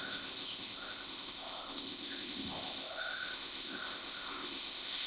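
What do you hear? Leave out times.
A steady, high-pitched chorus of insects chirring in grass.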